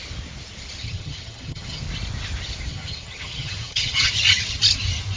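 Outdoor riverbank ambience: faint bird chirps, with a low wind rumble on the microphone from about one and a half seconds in and a brief cluster of brighter chirps or rustles near the end.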